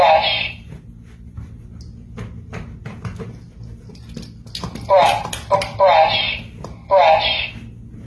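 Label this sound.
talking button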